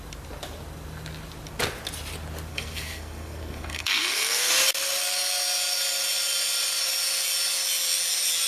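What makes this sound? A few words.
angle grinder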